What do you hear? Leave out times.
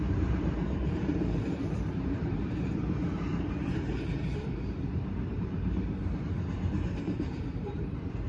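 CSX freight train of autorack cars rolling through a grade crossing: a steady low rumble of steel wheels on the rails.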